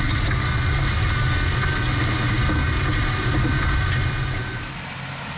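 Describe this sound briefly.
John Deere 8370R tractor's six-cylinder diesel engine running under load while it pulls a Horsch Pronto seed drill through the soil, with the drill working alongside.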